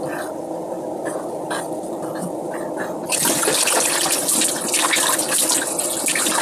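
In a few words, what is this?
water splashing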